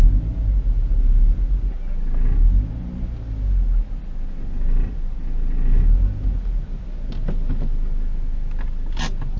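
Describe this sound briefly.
Honda Civic Type R FN2's K20 four-cylinder engine heard from inside the cabin.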